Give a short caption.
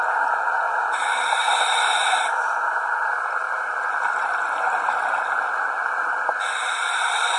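Scuba diver breathing through a regulator, heard underwater.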